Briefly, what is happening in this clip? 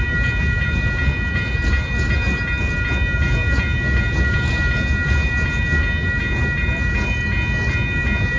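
Freight cars of a Union Pacific train rolling steadily past a grade crossing: a continuous low rumble and clatter of wheels on rail. Steady high ringing tones sit over the rumble throughout.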